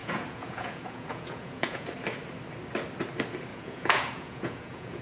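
Hands handling items and plastic packaging: a run of light knocks, clicks and crinkles, the sharpest knock about four seconds in.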